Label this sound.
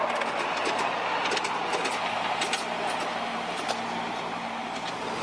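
locomotive engine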